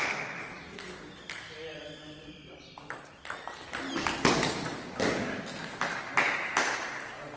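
A table tennis rally: the ball clicks off the bats and the table in a quick, irregular run of hits that starts about three seconds in and lasts about four seconds. Before the rally, faint voices carry in the hall.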